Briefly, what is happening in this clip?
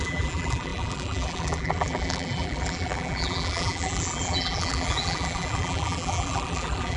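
Traxxas TRX4M 1/18-scale crawler's small electric motor and geared drivetrain whirring as it crawls through a mud bog on Injora Swamp Claw tyres.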